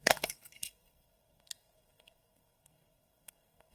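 A quick clatter of small hard clicks, then a few faint separate ticks: small hard objects knocking against each other or a container.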